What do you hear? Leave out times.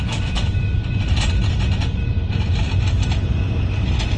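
Freight train flatcars rolling past close by: a steady low rumble of steel wheels on rail.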